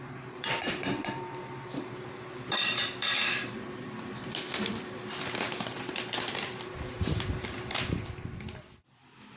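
Metal measuring spoon clinking and tapping against a stainless steel mixing bowl: two bright ringing clatters about a half and two and a half seconds in, then lighter taps and scrapes.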